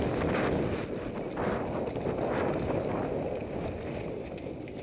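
Mountain bike riding over a dirt and gravel trail: wind rushing over the camera microphone, with tyres crunching on loose gravel and short knocks and rattles from the bike over bumps, easing off toward the end.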